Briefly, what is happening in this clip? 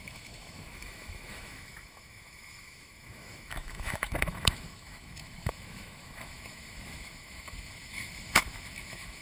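Wind and water rushing and splashing past a kiteboarder's action camera as he rides, with several sharp knocks on the camera.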